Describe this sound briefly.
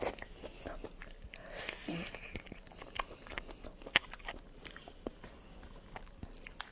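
Cooked slipper lobster shells being cracked and pulled apart by hand, a close run of sharp crackles and clicks, mixed with crunching and chewing.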